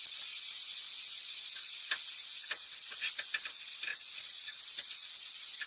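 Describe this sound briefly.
Shrimp sizzling in butter and lemon sauce in a stainless steel frying pan.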